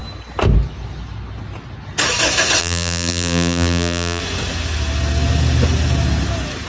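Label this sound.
car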